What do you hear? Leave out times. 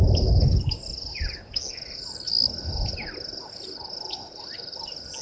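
A steady high-pitched insect chorus with scattered short bird chirps and a couple of rising whistles.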